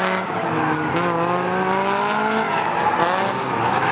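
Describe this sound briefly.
Drift cars on a circuit: engines revving up and down over and over as they slide through corners, with tyres squealing.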